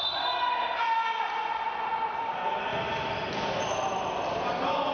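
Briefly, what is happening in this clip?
A basketball bouncing on a wooden gym floor and sneakers squeaking on the court during play, with players' voices, all echoing in a large hall.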